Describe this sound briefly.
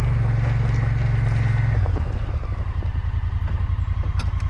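Side-by-side utility vehicle's engine running as it tows a loaded trailer.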